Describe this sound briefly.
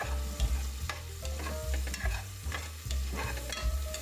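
Sliced onion and garlic sizzling in hot oil in an aluminium pot while a metal spoon stirs them, scraping and clicking against the pot, with repeated low thumps.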